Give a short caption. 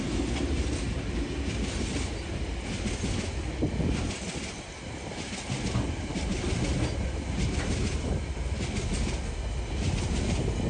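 Container freight train rolling past close by, its wagon wheels clattering over the rail joints in a steady, repeating clickety-clack over a constant low rumble.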